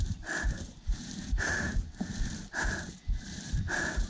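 A hiker breathing hard close to the microphone, about one breath a second, with low thumps underneath.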